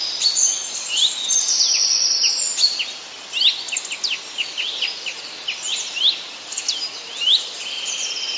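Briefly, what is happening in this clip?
Several birds chirping and calling, many short high chirps mixed with longer trilled notes, over faint outdoor background noise.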